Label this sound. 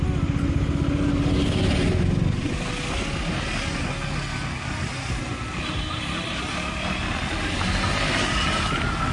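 motorcycle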